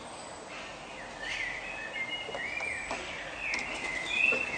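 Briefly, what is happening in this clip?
Small birds chirping and warbling in a garden.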